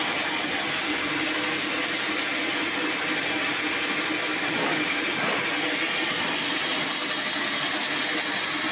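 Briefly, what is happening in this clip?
Band sawmill running steadily, with a continuous loud mechanical noise.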